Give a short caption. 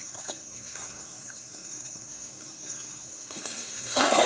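Insects chirring steadily on one high note.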